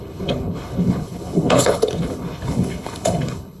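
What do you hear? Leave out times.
Plastic fabric-softener bottle being handled and its cap opened.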